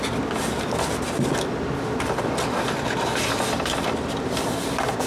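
Scrapbook paper and cardstock rustling and sliding as an envelope is handled and folded by hand, with a light tap about a second in and another near the end.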